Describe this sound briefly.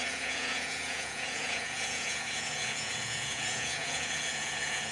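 Angle grinder held against built-up weld on the steel teeth of a helical gear pinion shaft, a steady continuous grinding that shapes the weld-repaired broken teeth back to form.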